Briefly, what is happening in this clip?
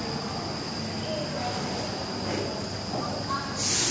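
Stockholm metro train at an underground platform: a steady rumble with faint voices.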